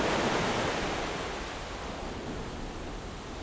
台南市南區喜南里, Taiwan - Sound of the waves
On the beach, Sound of the waves
Zoom H6 +Rode NT4
Tainan City, Taiwan, 18 February 2017